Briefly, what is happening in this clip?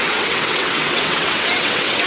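Steady rush of a shallow mountain creek running over rocks.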